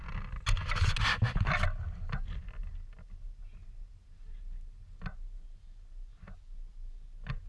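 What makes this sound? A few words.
microphone handling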